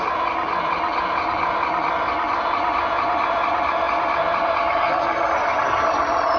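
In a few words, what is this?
model train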